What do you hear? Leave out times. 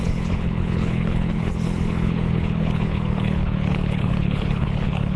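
A Honda scooter's engine running steadily at cruising speed, with wind rumble buffeting the phone's microphone on the move.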